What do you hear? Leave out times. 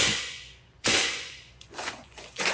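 Hand staple gun firing staples through a plastic airtight membrane into a timber stud.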